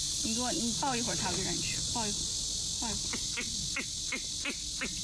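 Steady high-pitched insect chorus with young macaque calls over it: a brief run of wavering whimpers about half a second in, then a string of short, sharp chirps at about three a second.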